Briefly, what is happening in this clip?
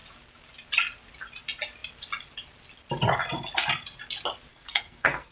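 A spatula scraping and knocking against a stone-coated nonstick frying pan as sliced hot dogs and ground pork are stirred. A few strokes come first.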